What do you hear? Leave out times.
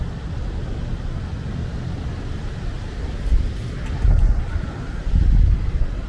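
Outdoor park ambience.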